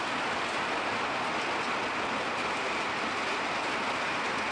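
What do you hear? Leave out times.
Hail and heavy rain pelting down: a dense, steady hiss with faint scattered ticks of hailstones striking.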